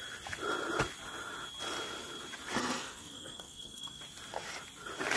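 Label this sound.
breathing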